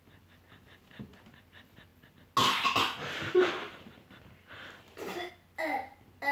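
A child coughing and spluttering on sour lemon: a sudden loud fit of coughing about two and a half seconds in, then a few shorter coughs near the end.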